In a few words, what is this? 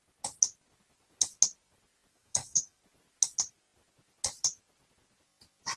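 computer keyboard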